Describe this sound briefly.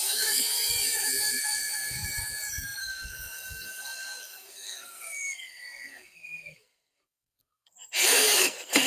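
Cordless drill with a socket winding up a Boss 370 caravan stabiliser leg. The motor whine rises in pitch.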